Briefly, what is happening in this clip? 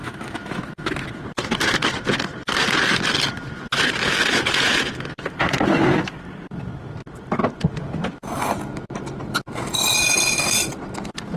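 Dry food being poured into storage containers, in repeated bursts with short pauses.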